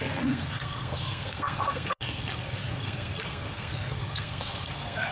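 Chickens clucking in short calls, with a few brief high chirps. The sound cuts out for an instant twice.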